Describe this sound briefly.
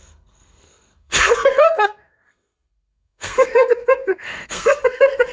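A person's fit of high-pitched laughter, in repeated bouts of quick ha-ha pulses with short pauses between.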